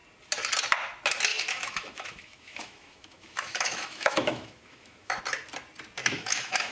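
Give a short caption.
Metal tools clinking and clicking in short bursts: a spark plug socket on an extension knocking against the engine as new spark plugs are threaded into the cylinder heads of a Coyote 5.0 V8.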